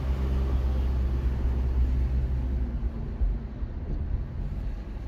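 Low, steady drone of a Mitsubishi Pajero iO's 2.0-litre petrol engine and tyres while driving, heard inside the cabin. The rumble eases a little about three and a half seconds in.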